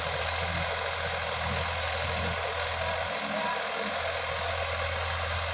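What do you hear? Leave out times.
Sonalika Supreme DI-50 RX tractor's diesel engine running steadily under load as it pulls a rotary tiller through soil, a continuous low drone with churning noise above it.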